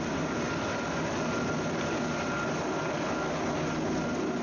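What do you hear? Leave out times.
U.S. Coast Guard MH-60T Jayhawk helicopter running on the ground with its rotors turning. Its twin turboshaft engines give a steady high whine over the rotor noise.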